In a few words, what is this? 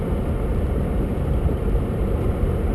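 car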